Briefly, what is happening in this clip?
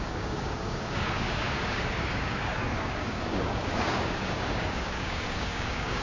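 Racing trucks on a circuit.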